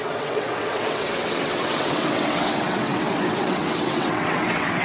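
A field of short-track race cars running hard at speed, many engines sounding together in a loud, steady blare, their notes drifting up and down as the cars pass.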